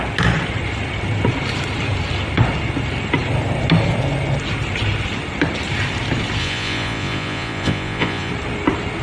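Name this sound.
stirring pan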